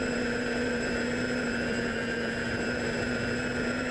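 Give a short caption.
DJI F550 Flamewheel hexacopter's motors and propellers running steadily, a buzzing whine whose pitch wavers slightly up and down, heard from the GoPro mounted on the craft.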